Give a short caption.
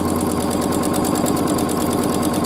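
Domestic sewing machine running steadily during free-motion quilting, its needle stitching in a rapid, even rhythm.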